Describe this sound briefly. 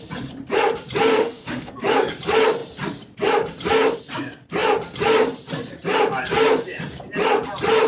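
SMT460 pick-and-place machine running.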